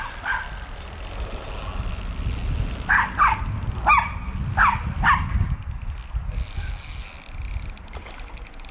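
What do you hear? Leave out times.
A dog barking in quick runs of short, sharp barks.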